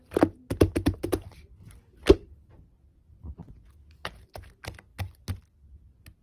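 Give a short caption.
Pink slime being squeezed and stretched by hand, making irregular sharp clicks and pops of trapped air.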